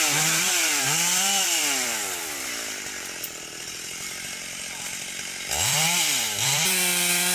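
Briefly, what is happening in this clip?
Two-stroke chainsaw running: after a spell of idling, the throttle is blipped up and down again and again.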